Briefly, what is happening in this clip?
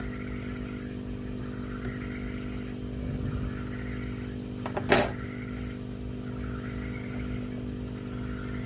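Several sharp clicks of metal aquascaping tweezers tapping the glass and the granular aquarium soil.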